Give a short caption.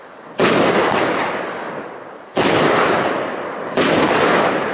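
A 12-shot consumer firework barrage cake firing.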